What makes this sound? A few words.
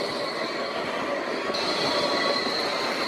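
tram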